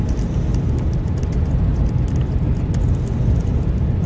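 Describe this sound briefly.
Steady low room rumble with a few sharp, scattered clicks of laptop keys being typed.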